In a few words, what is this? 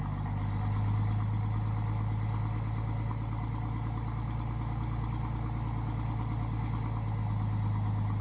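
diesel engine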